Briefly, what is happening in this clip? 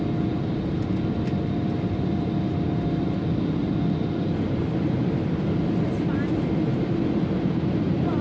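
Jet airliner cabin noise during the climb just after takeoff: steady engine and airflow noise, heaviest in the low range, with a few steady hum tones running over it.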